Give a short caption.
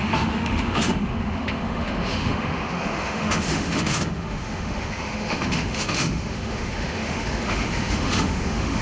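Sentinel 0-6-0 diesel-hydraulic shunter's engine running steadily while shunting, with occasional knocks from the stock.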